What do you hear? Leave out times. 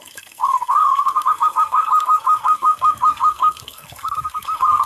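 Zebra dove (perkutut) cooing: repeated phrases of rapid staccato coos, each a quick run of notes.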